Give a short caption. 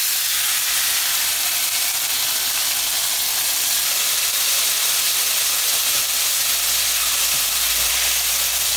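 Pieces of marinated meat searing in a hot non-stick frying pan.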